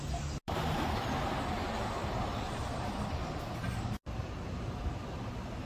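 City street traffic noise: a steady hum and low rumble of passing cars and other vehicles. It drops out to silence twice for an instant, under half a second in and about three and a half seconds in.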